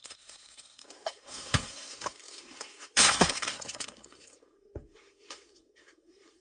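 Pink Depression glass dessert plates dropped, one of them breaking: a knock about one and a half seconds in, then a loud crash of glass about a second and a half later.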